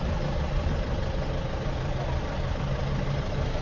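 A taxi's engine running with steady road noise and a low hum, heard while riding in the taxi.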